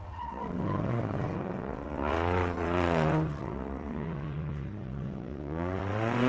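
A car doing donuts: its engine revs rise and fall in repeated waves as the rear tyres spin and squeal on the asphalt. The loudest tyre screeching swells up about two and a half seconds in and again near the end.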